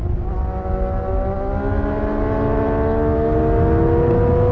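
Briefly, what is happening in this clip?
Sport motorcycle engine pulling hard through a gear.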